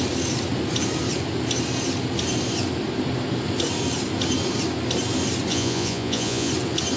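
Retract servo of a model glider's retractable motor system, out of its case and unloaded, driven back and forth from the transmitter: a quick run of short motor whines, each starting with a click, about two a second with a brief pause about two and a half seconds in, over a steady low hum.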